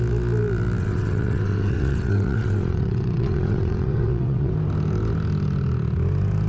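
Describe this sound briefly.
Honda mini dirt bike's small four-stroke single-cylinder engine under way on a dirt track, its pitch rising and falling over and over as the throttle is worked on and off.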